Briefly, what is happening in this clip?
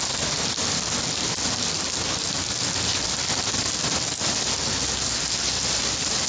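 Steady rain shower from a passing cumulonimbus: a dense hiss with the fine patter of drops hitting nearby surfaces.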